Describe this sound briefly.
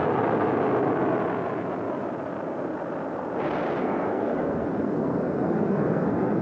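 Energia heavy-lift rocket carrying the Buran orbiter at liftoff: a continuous, loud rumble of rocket-engine exhaust.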